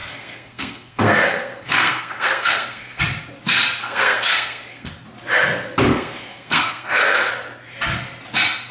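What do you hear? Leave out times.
A woman breathing hard in a quick, regular rhythm while rowing, with knocks of PowerBlock adjustable dumbbells set down on the floor mat.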